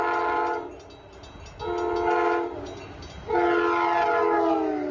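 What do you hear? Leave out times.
A locomotive's multi-note air horn sounding the grade-crossing pattern: two long blasts, a short one, and a last long one that drops in pitch as the train passes.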